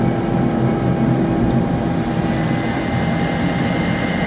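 Anycubic Kobra 2 Max 3D printer running its first-start self-test: a steady whir of its fans and stepper motors as the print head moves. A high whine comes in about two seconds in.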